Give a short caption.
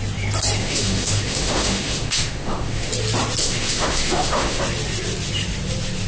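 Thin cotton gamcha towel rubbing and wringing wet long hair.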